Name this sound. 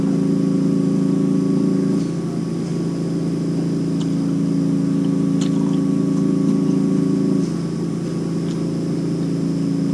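machine hum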